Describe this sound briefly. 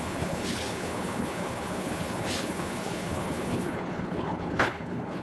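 Pork sinigang broth boiling steadily in a wok under a heap of pechay leaves, steaming the greens.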